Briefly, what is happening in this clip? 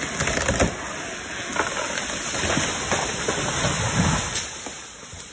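Large tree crashing down through the forest.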